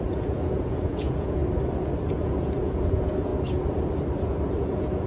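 A steady low background rumble with a faint hum, with a few faint short clicks of someone chewing raw vegetables and rice.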